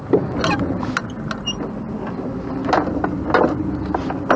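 A small fishing boat's motor running steadily at low speed while a gill net is paid out over the side, with irregular sharp clacks as the net's floats and weights knock against the hull.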